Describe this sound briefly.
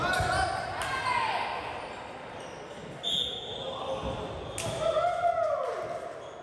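Volleyball rally in an echoing gym: the ball is struck again and again with sharp smacks as it is served, passed, set and attacked at the net.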